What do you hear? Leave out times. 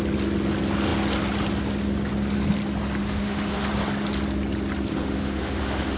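A boat engine running steadily, a constant hum, with wind and water noise behind it.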